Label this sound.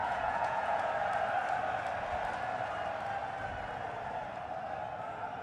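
crowd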